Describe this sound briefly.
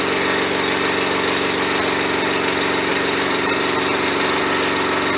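Air compressor motor running steadily.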